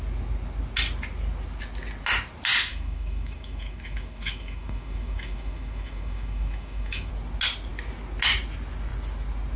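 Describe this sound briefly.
Scattered sharp clicks and snaps of AAA batteries being pushed into the plastic battery compartment of a small door/window contact sensor, against its metal battery contacts.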